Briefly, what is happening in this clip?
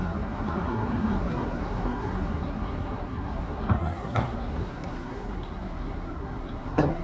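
City street traffic: a steady low rumble of cars driving past, with a few short knocks.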